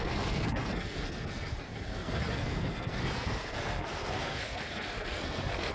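Hurricane-force wind with driving rain, blowing hard and steadily, with heavy wind buffeting on the microphone.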